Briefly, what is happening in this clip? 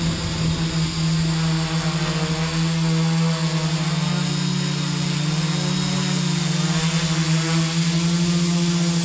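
Multicopter's brushless motors (Roxxy 2827-34) spinning Graupner 11x5 propellers, a loud steady hum heard close up from the onboard camera.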